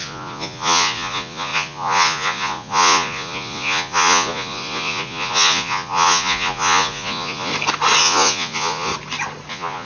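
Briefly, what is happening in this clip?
Close-miked eating sounds: a person biting and chewing food taken with chopsticks, with many short crisp mouth clicks and smacks.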